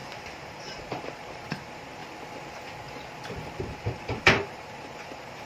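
Spoon clicking and scraping against a ceramic bowl and plate as fried rice is served: a few light clicks and knocks spread out, the loudest about four seconds in.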